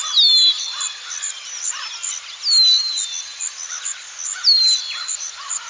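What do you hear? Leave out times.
Forest ambience: a steady, rapidly pulsing high insect trill.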